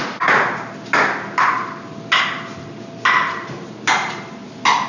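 Table tennis ball hits: about nine sharp clicks of the ball bouncing off the table and paddle, unevenly spaced, each fading quickly.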